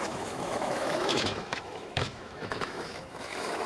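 Skateboard wheels rolling over asphalt in a continuous gritty rumble. Sharp clacks come about one and a half and two seconds in, the louder one a little past two seconds.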